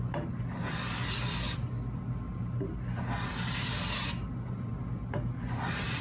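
Metal hand plane taking three light finishing passes across a hardwood panel, each a hissing slicing stroke of about a second. A small click sounds as the plane sets down before each stroke. The blade is sharp, with a properly set chip breaker, and is lifting fine shavings.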